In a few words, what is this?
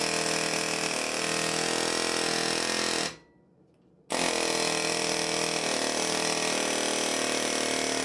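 power tool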